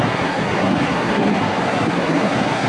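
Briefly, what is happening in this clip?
Heavy ocean surf breaking on a sandy beach.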